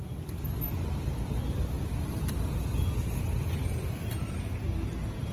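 Street traffic: cars driving past on the road, a steady low rumble, with a few faint clicks.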